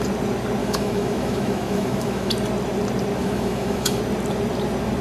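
Mouth sounds of a person chewing a mouthful of spaghetti with meat sauce: soft wet squishing with about four small sharp clicks, over a steady low hum.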